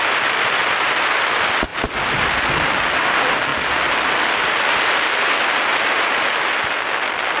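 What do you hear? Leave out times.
Aerial fireworks shells bursting.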